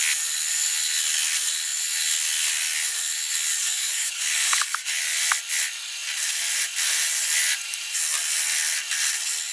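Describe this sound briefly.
A turning chisel cutting the ball-shaped handle of a wooden rolling pin spinning on a wood lathe: a steady hissing scrape as shavings come off.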